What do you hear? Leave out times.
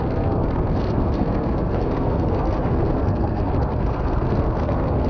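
Heavy rain hitting a car's windshield and roof while driving on a wet road: a steady, dense patter.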